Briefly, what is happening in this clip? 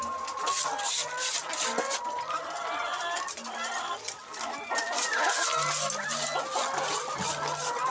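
Many caged brown laying hens clucking and calling over one another, with scattered sharp clicks throughout.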